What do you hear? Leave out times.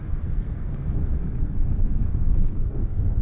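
Sea surf washing and breaking against a boulder shoreline, under heavy wind buffeting on the microphone that makes a loud, uneven low rumble.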